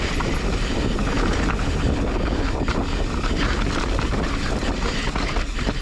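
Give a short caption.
Mountain bike rolling fast over a rough dirt trail: steady tyre and wind rumble on the microphone, with frequent clicks and knocks from the bike rattling over bumps.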